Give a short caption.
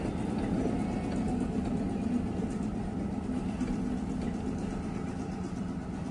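Diesel train engine running steadily with a low hum, slowly fading.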